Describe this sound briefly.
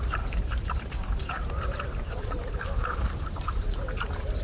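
Wild boar chewing and crunching food, a continuous run of short, sharp cracking bites and smacks.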